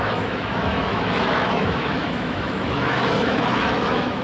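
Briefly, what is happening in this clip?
Fighter jet flying past in a climb.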